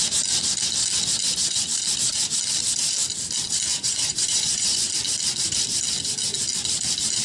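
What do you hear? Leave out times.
Coarse 40-grit sandpaper rubbed by hand in quick back-and-forth strokes across a steel sharpening rod made from an old file, a continuous scratchy rasping as it scours off the rust.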